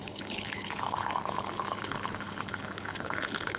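Cooking oil poured from a plastic measuring cup into a glass bowl of dry brownie mix: a continuous trickling, splashing pour that stops sharply shortly before the end.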